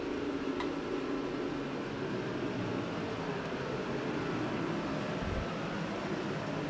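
Steady whir of a garage heater's fan, with a soft low bump a little past halfway.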